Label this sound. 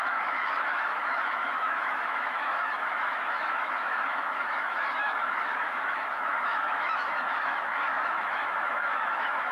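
goose flock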